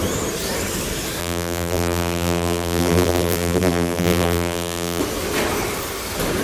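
Radio-controlled short-course cars racing on an indoor carpet track, a steady rumble of motors and tyres in an echoing hall, with several thuds as cars land off jumps or strike the track boards.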